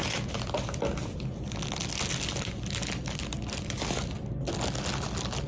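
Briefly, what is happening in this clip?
Thin clear plastic wrapping on a rolled diamond-painting canvas crinkling as it is handled and pulled off, in uneven bursts with a few sharper crackles.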